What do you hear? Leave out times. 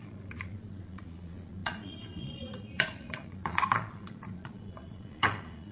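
Spoon clinking against a glass bowl while stirring chicken pieces into a wet egg batter.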